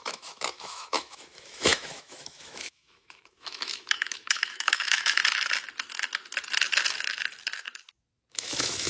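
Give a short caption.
ASMR-style snack restocking: plastic packaging crinkling and tearing, and peanuts pouring and rattling into a small clear plastic container, with sharp clicks and knocks of the containers. The sounds come in separate stretches that cut off suddenly.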